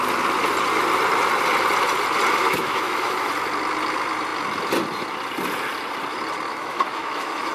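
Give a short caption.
Heavy construction vehicle engine running steadily.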